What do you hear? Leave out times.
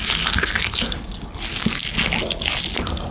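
Close-miked eating.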